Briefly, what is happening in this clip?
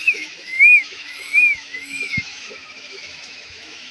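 Wild birds calling in a nesting colony.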